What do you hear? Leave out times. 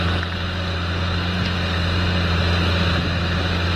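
Fendt 930 tractor's six-cylinder diesel engine running steadily under load while pulling a plough through heavy soil: a constant low drone.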